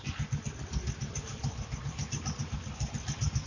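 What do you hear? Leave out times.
Idling motorcycle and scooter engines, a steady fast low putter.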